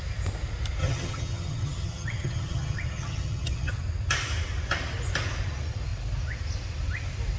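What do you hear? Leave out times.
Outdoor ambience: a steady low rumble like wind on the microphone, with scattered short, rising high chirps.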